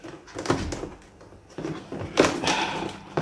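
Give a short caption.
Cardboard box being opened by hand: irregular knocks, scrapes and rustles as the top flaps are worked loose.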